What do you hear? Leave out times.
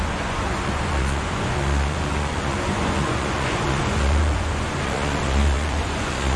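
Steady city road traffic noise: a continuous low rumble of passing vehicles.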